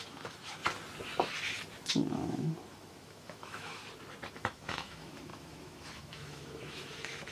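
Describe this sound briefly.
Pages of a large hardback photo book being turned by hand: the heavy paper slides and rustles in soft swells.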